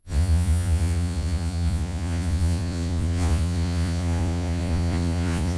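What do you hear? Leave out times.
Outdoor ambience: a steady low hum with an insect chirping on and off, and faint clicks and rustles of pumpkin vine stems being snapped and handled.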